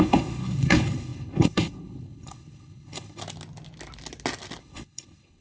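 A plate knocked against a bowl several times in quick succession as spices are tipped off it, then the crinkling and tearing of a small foil spice sachet being opened and emptied.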